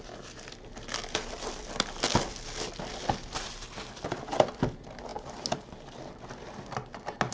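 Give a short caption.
Clear plastic shrink-wrap being torn and crinkled off a sealed cardboard box of baseball cards, with irregular crackles and light taps as the box is handled.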